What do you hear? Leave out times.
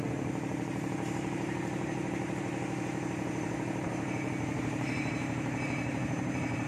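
An engine running steadily at an even pitch.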